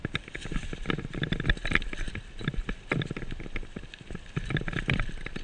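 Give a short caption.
Mountain bike ridden down a bumpy forest trail over dry leaves and dirt.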